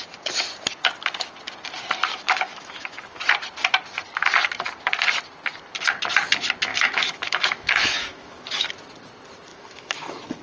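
Wooden discs of a Dog Turbo puzzle board sliding and clicking in their grooves as a Cairn terrier noses and paws at them: a run of short scrapes and sharp clicks that thins out near the end.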